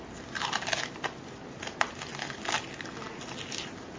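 Adhesive tape and a clear Tegaderm film dressing being peeled off skin: faint crinkling with a few sharp crackles.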